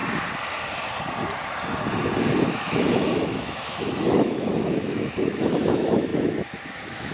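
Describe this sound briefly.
Turboprop engines of a twin-engine military transport plane running as it taxis.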